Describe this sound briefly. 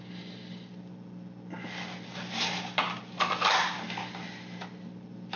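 Clatter and rattle of a pistol being drawn from an outside-the-waistband holster and handled against tactical gear during dry-fire draws, coming in several bursts. A steady low hum runs underneath.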